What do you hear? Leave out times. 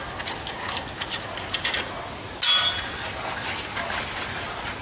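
Light, irregular ticking and scratching from hand work on a steel brake spindle around freshly tack-welded caliper tabs.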